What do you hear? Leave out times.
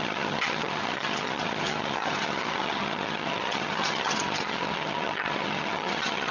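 Clear plastic toiletry pouch crinkling while small bottles and jars are pushed into it, with scattered light clicks and knocks of the containers, over a steady background hiss.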